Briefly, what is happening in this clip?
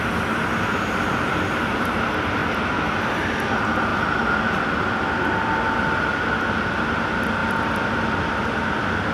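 Light-rail train running along the track, heard from inside the front car.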